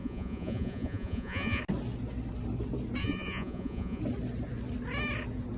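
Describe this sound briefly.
Young tabby cat meowing.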